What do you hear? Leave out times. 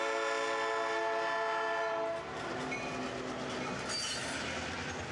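A diesel locomotive horn sounds a chord of several notes and drops in pitch as the train passes.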